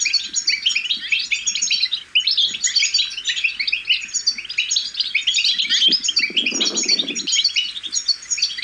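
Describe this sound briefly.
European goldfinch twittering: a continuous fast stream of high chirps and trills without a break.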